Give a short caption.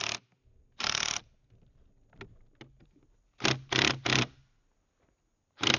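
Adjustable wrench working nuts on the rusty steel gear housing of an old Manley mechanical floor jack: short metallic clinks and scrapes in scattered clusters, with quiet stretches between.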